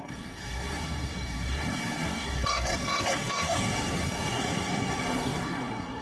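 A Toyota SUV driving past and away over cobblestones with a low engine rumble, giving three short toots of its horn about two and a half seconds in.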